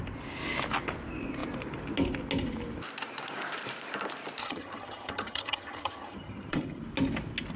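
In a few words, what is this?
hand tools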